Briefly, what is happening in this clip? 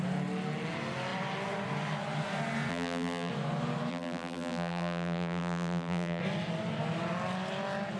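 A field of four-cylinder race cars running at racing speed on a dirt oval. Many engines overlap, each one rising and falling in pitch as it accelerates down the straights and lifts for the turns.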